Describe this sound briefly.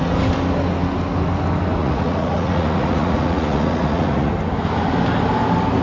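Steady background rumble of road traffic with a faint steady hum, and a few faint clicks.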